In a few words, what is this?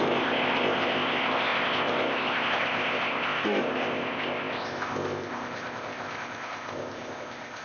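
firecrackers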